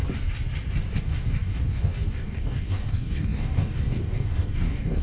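Passenger train coach rolling slowly along the track, heard from its open doorway: a steady low rumble of the wheels on the rails with a fast, even rattle.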